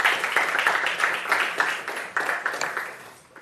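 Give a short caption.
Audience applauding.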